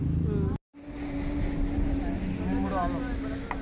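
A steady low machine hum with a higher steady tone over it, cut off for a moment about a second in. Faint voices chatter in the middle, and a single sharp clink comes near the end.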